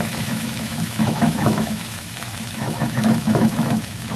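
Shrimp and pesto sauce sizzling in olive oil in a frying pan, with a wooden spatula stirring and scraping across the pan.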